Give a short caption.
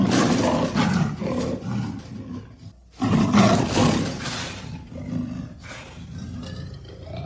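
Leopard roaring and growling in a run of rough calls.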